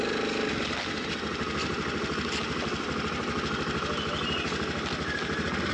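Small petrol scooter engine running steadily at low speed under light throttle.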